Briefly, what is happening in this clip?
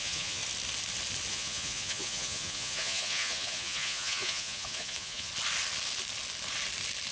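Onions and carrots sizzling steadily in hot fat in a cast-iron Dutch oven, with short crackles and scrapes as they are stirred now and then.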